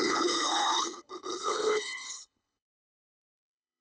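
A person's strained grunting while holding their breath, a noisy tight-throated sound with a wavering whine in it. It breaks briefly about a second in, resumes, and cuts off sharply about two and a half seconds in.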